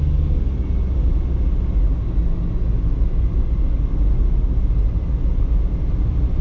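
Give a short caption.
Steady low rumble of a car driving on a paved road, heard from inside the cabin: tyre and engine noise, with a faint hum that drifts a little in pitch.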